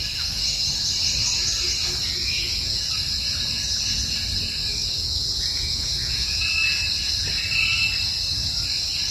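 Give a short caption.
Steady high-pitched drone of insects, with many short bird chirps over it.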